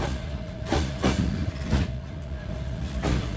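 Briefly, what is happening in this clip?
Ukrainian Railways sleeper carriage running on the track, heard from inside the compartment: a steady low rumble with the clatter of wheels over rail joints and points, which grows denser and louder as the train gathers speed through the yard.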